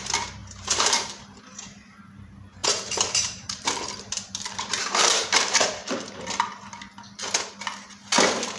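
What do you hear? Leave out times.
Small metal parts and tools clinking and rattling as a hand rummages through a metal biscuit tin, in irregular clusters of clatter.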